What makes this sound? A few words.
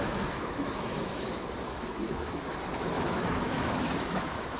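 waves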